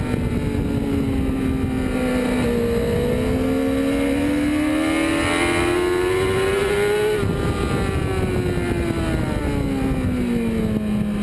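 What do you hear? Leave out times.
Honda CBR600 sport bike's inline-four engine heard on board at track speed.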